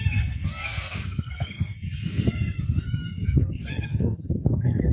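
Several birds calling and chattering over one another in repeated wavering cries, over a steady low rumble and the footsteps of someone walking on a dirt track.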